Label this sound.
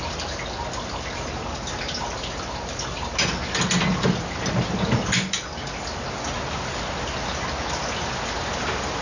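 metal utensils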